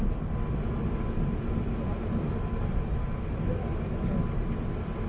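Steady low cabin rumble inside an Airbus A380 on the ground after landing, its engines and air systems running at an even level, with a thin steady tone above.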